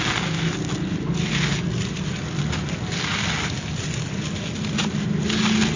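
Hands crushing lumps of dry red soil and letting the crumbs and powder fall back onto the heap: a dry, gritty rustle that swells and eases about four times.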